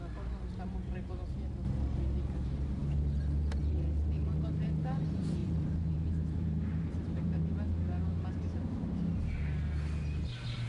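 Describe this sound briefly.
A woman talking in Spanish, partly buried under a loud, steady low drone.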